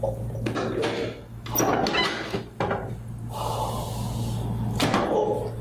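Drop sections of a chiropractic drop table clunking down under hand thrusts on a patient's back: several sharp knocks a second or so apart, with a pause before the last one.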